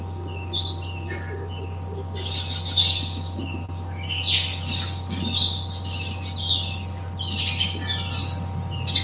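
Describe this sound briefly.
Marker squeaking on a whiteboard in short, irregular high-pitched strokes as words are written out by hand.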